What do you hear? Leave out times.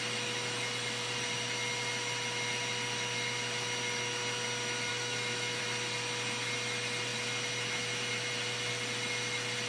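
Router in a router table and the vacuum on its fence dust port running together with a steady whine.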